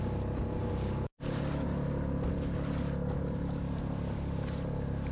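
Small outboard motor running steadily with the skiff under way, with water splashing along the hull and wind on the microphone. The sound cuts out completely for a moment about a second in.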